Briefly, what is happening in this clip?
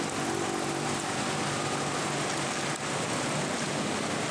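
Steady hiss of rain and traffic driving through floodwater, tyres splashing through the water.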